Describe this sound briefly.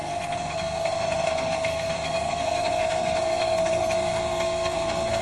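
Wilesco paper-strip organ driven by a toy steam engine through gearing, sounding one long held note over the even whir and rattle of the running mechanism.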